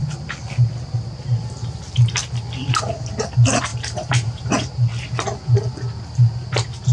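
A macaque chewing and biting papaya: wet smacking and crunching clicks over a regular low thud about three times a second, with a steady high hiss.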